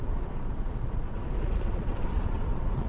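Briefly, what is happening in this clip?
Steady road and engine noise of a car cruising at town speed, heard from inside the cabin: a low rumble with no distinct events.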